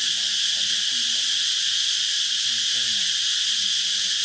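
Steady, high, continuous chorus of forest insects, with faint distant voices talking now and then underneath.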